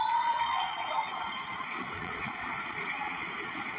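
A crowd applauding steadily, with voices cheering over the clapping in the first second or so.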